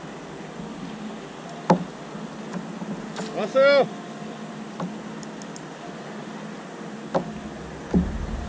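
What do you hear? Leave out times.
Handling noise in a fishing kayak while a squid is played on a bent spinning rod.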